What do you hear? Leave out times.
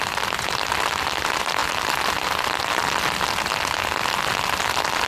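Steady rain falling on a lake, with many close, sharp taps of raindrops hitting an umbrella sheltering the microphone.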